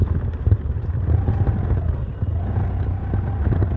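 Scooter riding along a road: a steady low rumble of its engine and the ride, with wind on the microphone.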